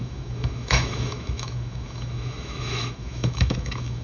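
Handling noise from a small black plastic USB aquarium air pump turned over in the hands: one sharp click about a second in, then lighter clicks and rustling near the end as its cable is unwound.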